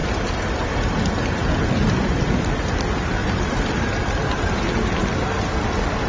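Heavy rain falling on a paved street: a dense, steady hiss of rain.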